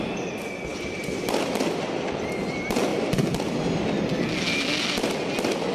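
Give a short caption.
Many fireworks and firecrackers going off at once: a dense, continuous crackle of bangs and aerial shells bursting overhead.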